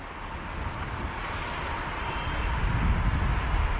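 City road traffic on a rain-wet street: a steady hiss with a low rumble of passing vehicles, growing louder over the first couple of seconds.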